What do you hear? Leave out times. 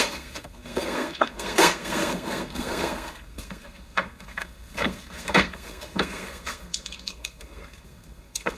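Plastic clicks and knocks from a Dremel accessory case being opened and bits and tool parts handled on a wooden workbench, with two spells of rummaging noise.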